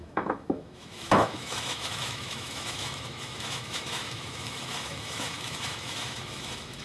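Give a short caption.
A few clinks of a glass jar against a stainless steel bowl.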